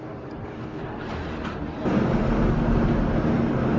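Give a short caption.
Steady running noise of a Disney Skyliner gondola cabin travelling along its cable, heard from inside the cabin.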